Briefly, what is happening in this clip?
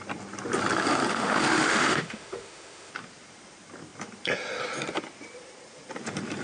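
Model railway rolling stock running on the layout: small wheels clicking over the rail joints and pointwork in irregular runs of ticks.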